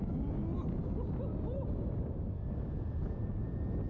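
Wind rushing over the microphone and road noise from a BMW electric motorcycle ridden at expressway speed, a steady loud rush with a thin, steady high whine over it.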